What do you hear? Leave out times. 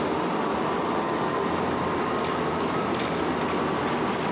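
Class 158 diesel multiple unit running slowly through a station platform, its under-floor diesel engines giving a steady drone.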